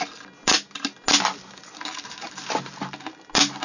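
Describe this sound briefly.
Pneumatic brad nailer firing 1.5-inch nails through cedar stiles into a planter frame.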